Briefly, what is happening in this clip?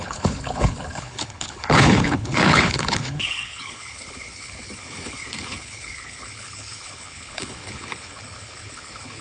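Water sloshing and splashing as a wet whole pig carcass is handled and set down on a woven bamboo tray.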